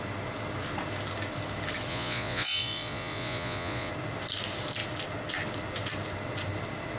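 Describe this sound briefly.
A metal spoon scraping the flesh out of a whole orange, with soft wet squelches and scrapes, and two sharp clinks of the spoon against a stainless steel bowl.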